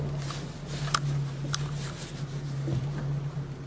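Boat engine idling with a steady low hum, and two sharp clicks about a second and nearly two seconds in, over faint scraping of fishing gear.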